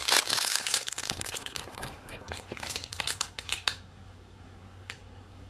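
Snack packaging crinkling and crackling as it is handled, stopping about three and a half seconds in.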